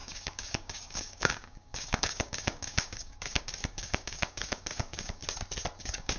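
A tarot deck being shuffled by hand: a fast run of light card slaps and riffles that stops near the end.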